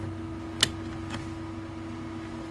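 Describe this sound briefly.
Sharp plastic clicks: a single click.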